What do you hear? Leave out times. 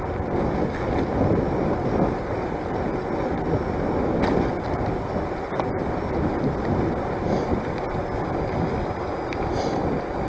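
Wind buffeting the camera microphone of a moving bicycle, a steady gusting rush, with the rumble of the tyres on a cracked asphalt path and a few faint knocks.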